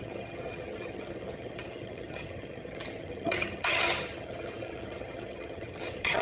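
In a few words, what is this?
marker pens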